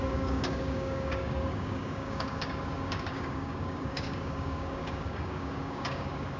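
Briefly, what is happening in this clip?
Ship's deck crane machinery running with a steady hum of several held tones and scattered sharp clicks while the clamshell grab is worked over the hold.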